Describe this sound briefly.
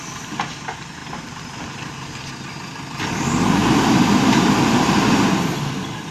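JCB 3DX backhoe loader's diesel engine revving up and dropping back again and again as it works the hydraulic backhoe arm.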